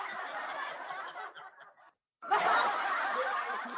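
A man and a woman laughing, fading away about two seconds in; after a brief moment of dead silence the laughter comes back loudly.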